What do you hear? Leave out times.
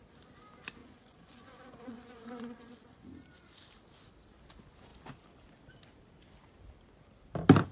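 An insect calling.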